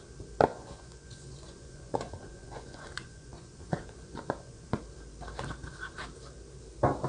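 Tarot cards being reshuffled by hand: faint, irregular taps and slaps of the cards, about ten scattered through several seconds.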